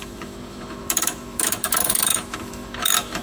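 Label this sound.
ratchet wrench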